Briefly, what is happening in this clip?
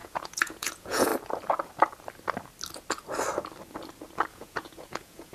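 A person eating thick fried rice noodles in a spicy sauce.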